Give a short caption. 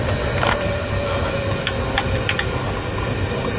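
Jet cockpit noise during the landing rollout.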